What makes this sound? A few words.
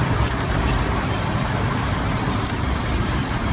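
sunbird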